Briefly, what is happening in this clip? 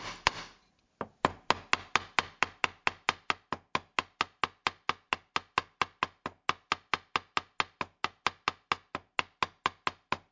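Small ball-peen hammer tapping the brass pivot pin of a straight razor resting on a steel block, peening the pin over to hold the scales. A quick flurry of taps comes first.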